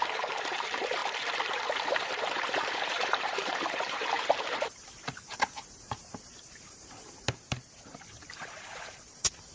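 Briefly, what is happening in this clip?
Water pouring and splashing out of a plastic basin as figs are washed: two long pours.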